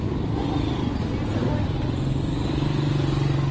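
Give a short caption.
Busy street sounds.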